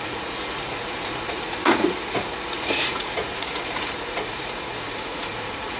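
A pan of asparagus in garlic sauce sizzling faintly over low heat. One sharp knock comes about one and a half seconds in, and a brief louder hiss follows about a second later.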